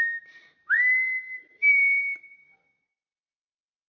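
A person whistling a short tune of three notes: a held note, a note that slides up into a longer one, and a higher last note that fades away.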